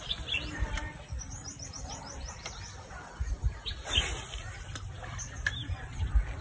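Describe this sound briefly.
Small birds chirping faintly, short high notes scattered throughout.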